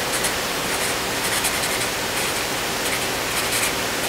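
Felt-tip marker writing on paper: faint, short scratchy strokes in small clusters as a word is written.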